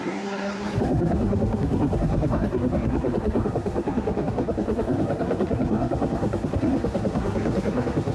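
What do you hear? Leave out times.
Helicopter rotor chopping steadily.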